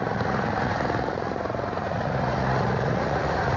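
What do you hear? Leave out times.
Helicopter taking off.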